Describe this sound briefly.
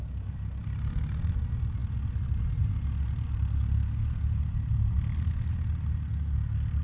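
David Brown Cropmaster tractor engine running under way, heard close from on board.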